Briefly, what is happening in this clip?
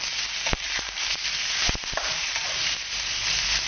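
Pork belly pieces sizzling in oil in a steel wok while a metal spatula scrapes and clinks against the pan in a stir-fry.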